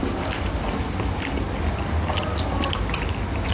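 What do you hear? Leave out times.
Two people quietly chewing and eating soft, syrup-soaked gulab jamuns, with soft mouth sounds and occasional sharp little clicks.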